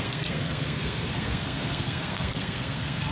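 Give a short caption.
Wind rumbling on the microphone over outdoor background noise.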